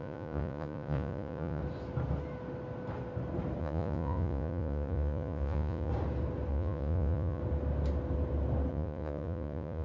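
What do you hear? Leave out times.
Electric tram running, heard from inside the car.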